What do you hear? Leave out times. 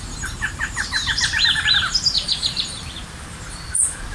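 Wild birds singing.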